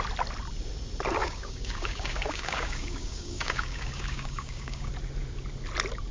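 River water splashing and sloshing in short, irregular bursts as a wading angler moves in the shallows. A small splash right at the start is a little bass dropped back into the water.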